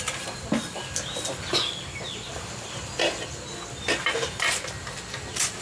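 A few light, sharp knocks and clinks, scattered about a second apart, the clearest about three seconds in and near the end.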